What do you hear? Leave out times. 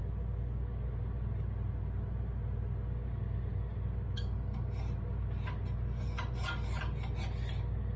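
Steady low hum of the kitchen range hood over a gas takoyaki grill.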